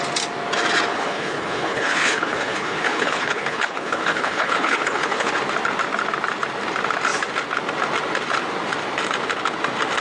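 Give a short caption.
Metal spatula scraping and tapping a flexible plastic weighing dish as powder is worked from it into a glass bottle's neck: a dense run of small scrapes and ticks.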